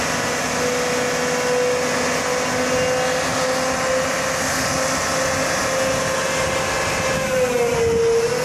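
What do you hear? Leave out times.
CAT 745C water truck's C18 diesel engine running steadily, driving the hydraulic water pump while it sprays, with a steady whine over the hiss of the water jets.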